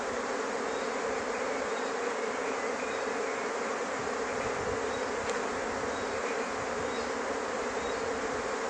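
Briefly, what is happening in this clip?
Honeybees buzzing in a steady hum as they fly in and out of the many hive entrances of a mobile bee pavilion.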